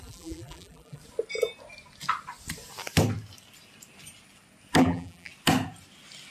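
Meat cleaver chopping through chicken wing pieces on a board: a series of sharp chops, a few light ones and then several heavy blows in the second half.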